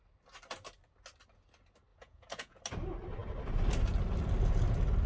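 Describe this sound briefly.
Mercedes-Benz 917 AF fire truck's diesel engine running.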